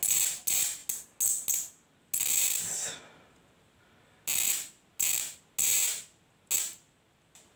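High-voltage spark arcs from a TV flyback transformer driven by a single TIP3055 transistor on 12 V, crackling in a string of short bursts each time the wire is brought to the output lead. About ten bursts, with a pause of about a second and a half near the middle.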